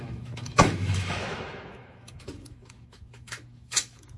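A single rifle shot about a second in, loud and sharp, with a long echoing tail that fades over about a second. Afterwards, light clicks and knocks as a scoped bolt-action rifle is handled on a wooden bench.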